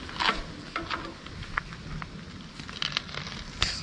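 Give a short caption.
Irregular crackles and clicks over a faint hiss, as of someone moving through leafy undergrowth, brushing and stepping on plants and twigs.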